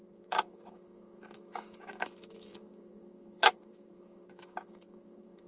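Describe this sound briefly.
Scattered sharp clicks and taps of planner pages and sticker sheets being handled on a desk, irregular and about a dozen in all.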